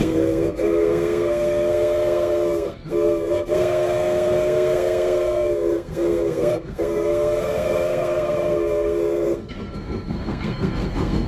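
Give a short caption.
Rio Grande Southern No. 20, an 1899 4-6-0 steam locomotive, sounds its chime steam whistle in four blasts, long, long, short, long: the grade-crossing signal.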